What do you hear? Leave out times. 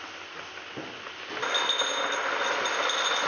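Kitchen sounds: a steady rush of water running at a sink, with a few clinks of crockery.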